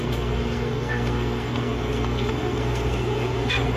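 Steady low hum of a running household appliance, with a faint click near the end.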